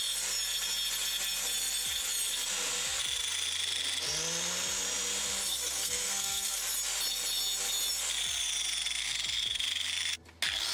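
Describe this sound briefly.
Angle grinder with a thin cutting disc running and cutting into a block of ice: a steady high whine whose pitch dips and recovers several times as the disc bites into the ice under load.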